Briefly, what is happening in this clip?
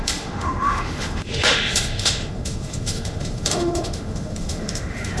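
Wood campfire burning in a metal fire ring, crackling with frequent sharp snaps and pops over a steady low rumble.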